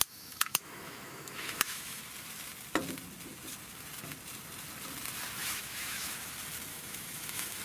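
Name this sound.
sparkler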